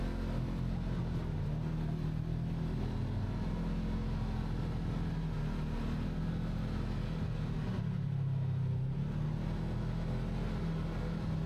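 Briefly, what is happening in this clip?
Kawasaki Teryx KRX 1000 side-by-side's parallel-twin engine running under changing throttle as it is driven over slickrock, heard from inside the cab.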